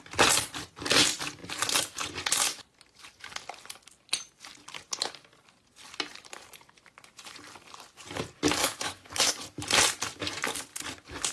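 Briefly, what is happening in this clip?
White slime with small beads being poked, pressed and stretched by fingers: fast, irregular runs of sticky clicks and pops.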